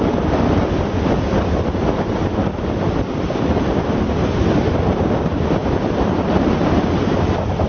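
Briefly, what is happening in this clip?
Heavy storm surf breaking and crashing continuously on a rocky shore, a steady roar of churning water. Strong wind is buffeting the microphone.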